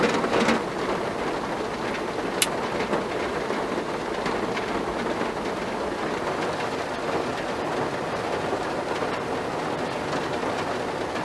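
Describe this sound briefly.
Heavy rain falling steadily.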